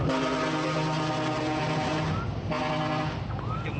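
A vehicle horn sounding twice: one steady blast of about two seconds, then a short toot after a brief gap.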